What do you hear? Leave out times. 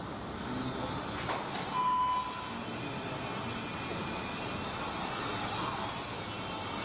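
Soundtrack of a promotional video played over loudspeakers: a steady rushing noise.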